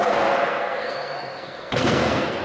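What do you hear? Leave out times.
Skateboard wheels rolling on smooth concrete.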